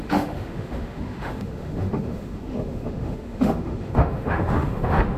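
Suburban EMU local train running along the track, heard from the open doorway of a moving coach: a steady low rumble of wheels on rail broken by sharp clacks at irregular intervals as the wheels cross rail joints.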